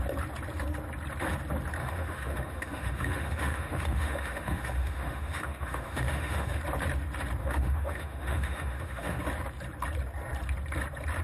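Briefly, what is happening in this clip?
Laser sailing dinghy moving through choppy water: water rushing and slapping against the hull, with steady wind buffeting the microphone. Irregular sharper slaps as the bow hits the waves.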